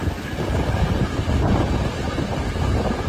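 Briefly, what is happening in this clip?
Rolling noise of a vintage Reichsbahn passenger coach heard from inside while the train runs: a steady rumble of wheels on the track, with occasional clicks as the wheels cross rail joints and points.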